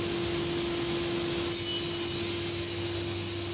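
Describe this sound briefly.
Biesse Rover C6 CNC machining centre machining a wooden panel.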